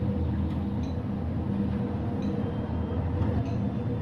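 Kalo jam sweets gently frying in oil in a frying pan over a gas burner, a steady low rushing noise, while a metal spatula ticks and clinks lightly against the pan a few times as the sweets are turned.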